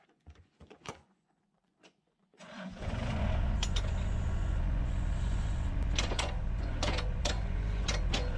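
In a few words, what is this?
excavator engine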